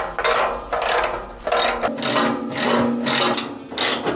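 Hand socket ratchet being worked back and forth to tighten a tube door's hinge bolts and nuts, its pawl clicking in repeated short strokes about two a second.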